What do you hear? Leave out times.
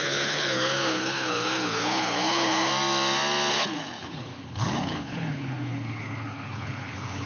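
Mini rod pulling tractor's engine running at full throttle under load, its pitch wavering up and down as it drags the sled.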